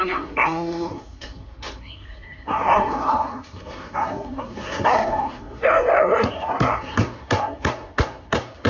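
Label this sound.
dog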